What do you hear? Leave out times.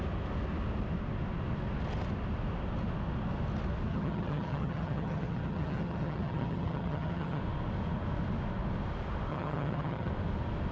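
A motorbike riding along at speed: wind rushing over the camera microphone, with the bike's engine and tyre noise underneath.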